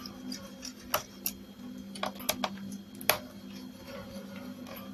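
Small screwdriver working the screws of a laptop's CPU heatsink plate: a handful of sharp, light metallic clicks at irregular intervals as the screws are turned out, over a faint steady hum.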